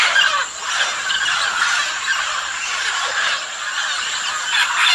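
A flock of macaws calling over one another in a dense, continuous chorus of harsh squawks.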